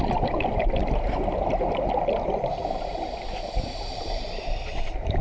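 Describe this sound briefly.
Scuba diver breathing through a regulator underwater: a short hissing inhalation.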